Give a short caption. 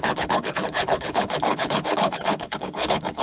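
A bare hacksaw blade gripped in pliers sawing by hand through the rusted sheet-steel bulkhead of a car, in fast back-and-forth strokes.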